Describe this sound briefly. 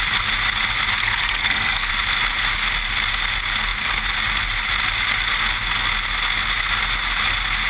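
Cessna 170B's six-cylinder engine and propeller running steadily, mixed with rushing airflow over an outside-mounted camera, through a low approach and landing on a grass strip.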